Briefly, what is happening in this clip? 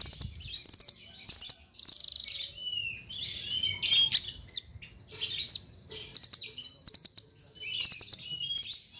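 Blue nuthatch calling.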